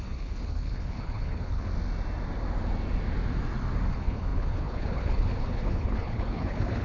Linsen Rd., Yilan City - walking on the Road
walking on the Road, Traffic Sound, Hot weather
Sony PCM D50+ Soundman OKM II
Yilan City, Yilan County, Taiwan, 5 July 2014